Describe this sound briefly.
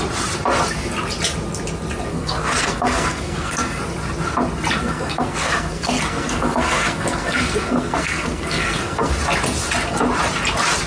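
Metal spoon stirring liquid in a plastic brewing bucket, knocking and clinking irregularly against the bucket's sides with some sloshing, while honey and water are mixed for mead.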